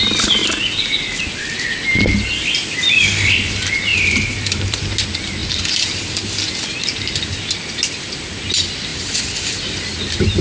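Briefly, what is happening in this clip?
Birds chirping and twittering in a faint, steady chorus of short calls.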